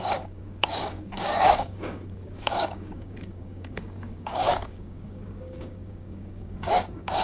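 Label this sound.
cat scratching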